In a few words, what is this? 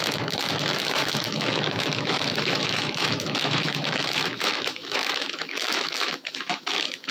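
packaging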